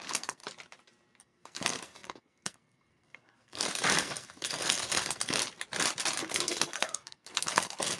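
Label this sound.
snack bag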